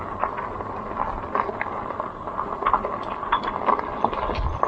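Lectric XP e-bike rolling along: a steady running noise with scattered small clicks and rattles.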